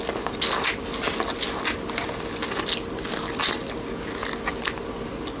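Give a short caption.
Close-miked biting and chewing of corn on the cob: irregular crisp crunches as the kernels are bitten off the cob, with wet chewing between them.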